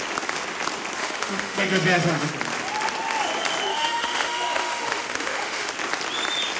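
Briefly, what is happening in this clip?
Concert audience applauding steadily.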